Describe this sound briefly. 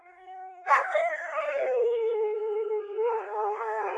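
Siberian huskies howling together: long, held howls in two overlapping pitches.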